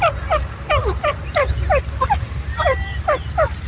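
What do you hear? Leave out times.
Grey francolin (grey partridge) calling.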